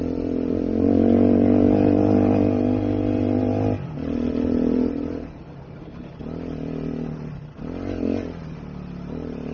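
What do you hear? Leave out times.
Sherco 3.0i F 2011 four-stroke single-cylinder enduro engine under way on a rocky track, its revs rising and falling with the throttle.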